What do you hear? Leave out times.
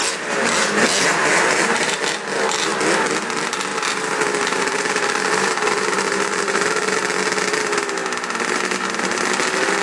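Race snowmobile engines idling and being revved.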